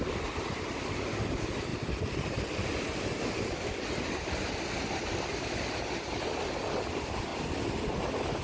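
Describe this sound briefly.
Small Gulf waves washing against a rock jetty, with wind buffeting the microphone in a gusty low rumble.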